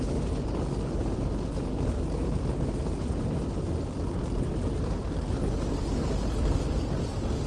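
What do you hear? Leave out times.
NSU Kettenkrad half-track driving steadily over a dirt track, heard from on board: its Opel four-cylinder engine running and its tracks running, under a heavy low rumble.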